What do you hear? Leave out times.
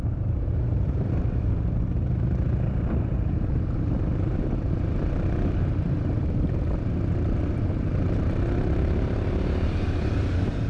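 Peugeot Metropolis three-wheeled scooter under way at road speed: steady wind rumble on the microphone over the hum of its single-cylinder engine, whose pitch rises and falls a little with the throttle.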